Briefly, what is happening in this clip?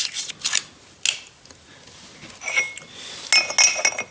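Metal clinking against the steel milling vise and parallels.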